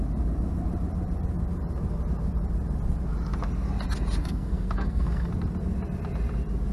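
Steady low rumble of a car running, with a few faint short clicks or rustles around the middle.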